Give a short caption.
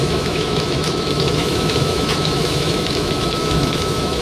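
Snapper fillets sizzling in melting butter and oil in a hot metal pan on a grill, a steady frying hiss. Now and then a metal spatula clicks and scrapes against the pan.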